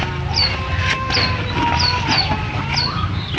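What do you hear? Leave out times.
Birds calling in the background.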